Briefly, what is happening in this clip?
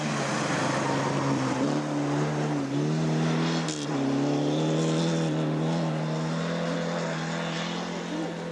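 Rally car engine revving hard at full race pace, its pitch climbing and dropping again and again as it is driven through the stage.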